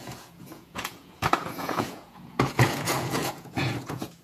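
Handling noise: a series of irregular soft rustles and light knocks.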